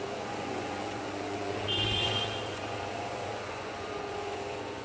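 Car engine running steadily close by in street traffic, with a brief louder swell about two seconds in.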